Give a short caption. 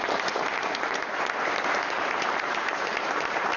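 Audience applauding: dense, steady clapping that starts a moment in.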